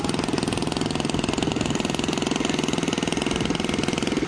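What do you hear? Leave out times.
Glow engine (an OS .120) of a quarter-scale Balsa USA Cub model floatplane running steadily as the plane taxis on the water.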